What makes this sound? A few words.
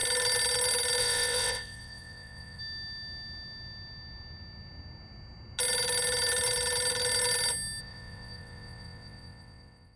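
telephone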